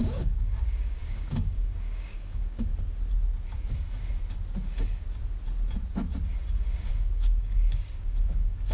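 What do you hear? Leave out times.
Handling noise from a spring-loaded latch being fitted by hand to an outboard motor's top cowl.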